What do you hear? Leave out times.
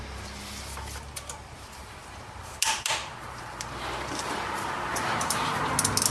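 Hand tools clicking and clinking on metal as a bolt is worked with a torque wrench.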